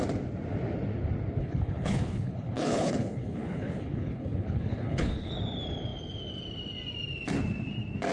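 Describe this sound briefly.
Daylight aerial firework shells exploding in loud, sharp reports, mostly in pairs.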